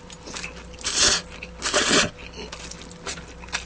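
Close-up eating sounds: a man slurping noodles twice, about a second apart, then chewing with small wet mouth clicks.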